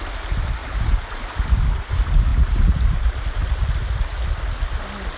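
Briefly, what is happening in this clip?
Rain-swollen creek running over rocks: a steady rushing hiss with an uneven low rumble underneath.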